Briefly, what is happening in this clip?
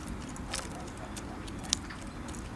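Chickens pecking seed from a plastic tub: irregular sharp taps and clicks of beaks striking grain and the plastic, a few of them louder.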